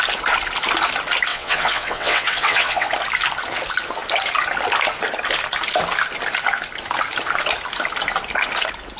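Raw beef intestines being kneaded and rubbed by hand in flour-thickened water in a stainless steel bowl: irregular wet squelching and splashing. They are being cleaned with flour and liquor to lift off grease.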